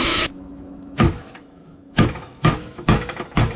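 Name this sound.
angle grinder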